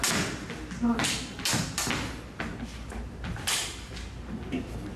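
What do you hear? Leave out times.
Combat lightsabers with polycarbonate blades clashing and striking in a sparring bout: a string of sharp, irregularly spaced hits and swishes, with voices in the background.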